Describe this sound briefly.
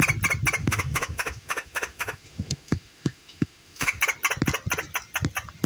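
A squirrel chattering.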